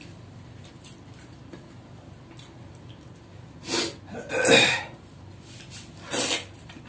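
Mouth noises of a man eating drumstick curry with his fingers, sucking and slurping the pulp from the drumstick pieces: three short, loud noisy bursts in the second half, the middle one longest and loudest.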